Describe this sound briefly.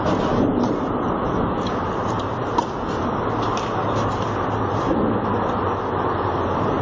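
Steady city traffic noise, with a few faint sharp knocks of a tennis ball being struck during a rally.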